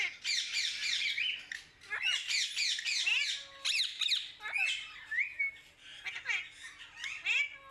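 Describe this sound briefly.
Alexandrine and Indian ringneck parakeets squawking. The harsh, screechy calls come in quick runs throughout, broken by a few lower whistled glides.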